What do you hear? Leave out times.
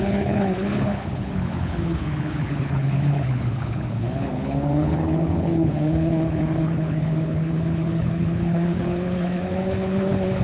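A small 4x4 jeep's engine driving through a shallow river with water splashing, its revs falling and climbing repeatedly.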